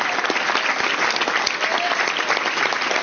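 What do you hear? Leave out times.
Audience applauding steadily, a dense patter of many hands clapping.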